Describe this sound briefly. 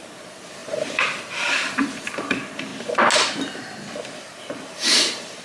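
Tableware handled on a lacquered wooden breakfast tray.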